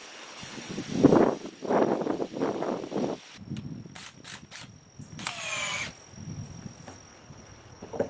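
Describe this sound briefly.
Cordless drill run in short bursts, its motor whine rising and falling in pitch.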